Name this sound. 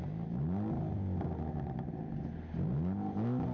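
car engine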